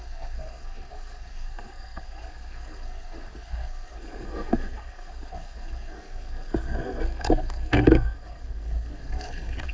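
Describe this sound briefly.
Underwater sound picked up by a camera in a waterproof housing during a breath-hold spearfishing dive: a constant muffled low rumble of moving water.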